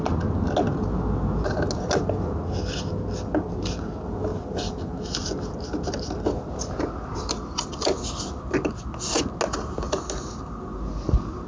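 Fingers handling a metal weatherproof outlet cover and a small screw: scattered light clicks and scrapes, with a few sharper metal clicks about one and a half, seven and a half and nine seconds in.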